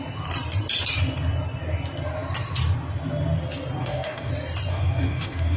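A metal spoon clinking and scraping against a steel bowl and plate while chutney is spooned out and spread: a quick cluster of sharp clinks about half a second in, then single clinks scattered through. A faint low hum runs underneath.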